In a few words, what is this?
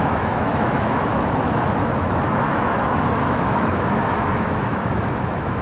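background rumble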